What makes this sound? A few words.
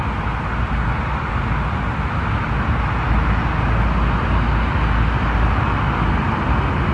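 jet engine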